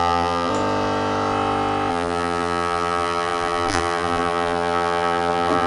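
A steady machine hum made of several constant tones, with one sharp click about three and a half seconds in.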